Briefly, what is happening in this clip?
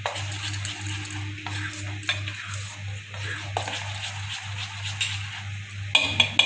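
Pakora batter being mixed by hand in a metal bowl.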